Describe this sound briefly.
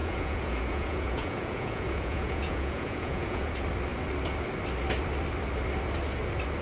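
Steady roar of a commercial kitchen's gas wok range and extraction hood, with scattered sharp clicks of a metal ladle against the steel wok as the chef stirs.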